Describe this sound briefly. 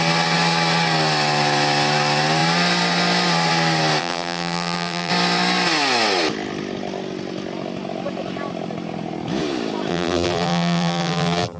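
Two-stroke chainsaw cutting into a log, held at high revs for long stretches with a few short dips in speed.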